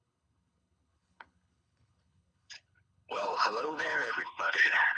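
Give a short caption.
Telephone ringback tone over a phone's speaker.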